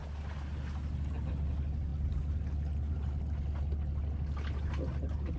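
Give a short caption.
Steady low rumble of wind buffeting an action camera's microphone.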